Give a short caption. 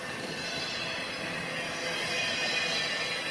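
BNSF diesel freight train passing close by.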